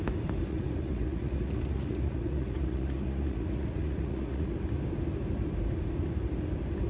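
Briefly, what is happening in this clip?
Steady cabin noise of a passenger jet descending toward landing: an even, loud rumble of engines and airflow heard from inside the cabin.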